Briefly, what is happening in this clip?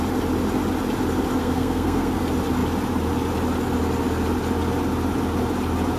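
Wheat thresher running steadily while wheat is threshed, with the continuous hum of the engine driving it.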